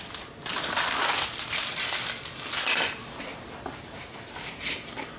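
Rustling and crinkling of a cloth drawstring bag and the packaging inside it as they are handled and searched through, with a sharp, louder crinkle about two and a half seconds in, then quieter handling.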